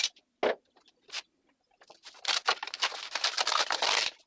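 A few light knocks, then a long stretch of dry scraping and crackling as a freshly glued hardwood cutting-board blank is worked free of its plastic sheet and the dried glue along it is scraped and cracked off. The scraping builds from about halfway through, is loudest shortly before the end, then stops.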